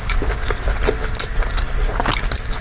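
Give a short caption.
Close-miked eating: biting and chewing soft, saucy skewered food, with many short wet clicks and smacks throughout, over a steady low hum.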